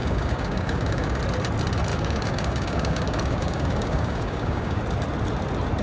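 Steady background din of a large airport terminal hall, an even rushing noise with faint scattered clicks.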